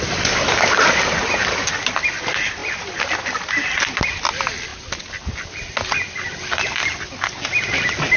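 Mallard ducks calling, with sharp footsteps and clicks on the dirt bank scattered throughout.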